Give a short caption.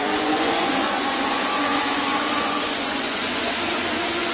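A field of Legend race cars with small motorcycle engines running at speed on a short oval.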